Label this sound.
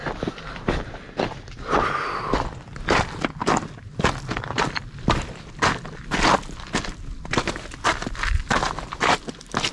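footsteps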